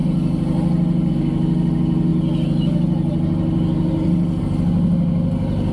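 A workboat's engine running steadily at a constant speed, an unbroken drone with no change in pitch.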